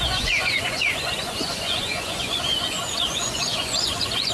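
Many small birds chirping at once, a dense, unbroken chatter of short high chirps.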